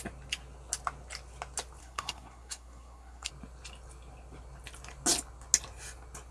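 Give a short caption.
A man eating braised pork ribs close to the microphone.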